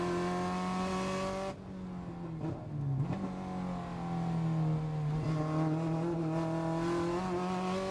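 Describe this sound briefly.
Supercharged Opel Speedster's four-cylinder engine under hard acceleration, heard from on board.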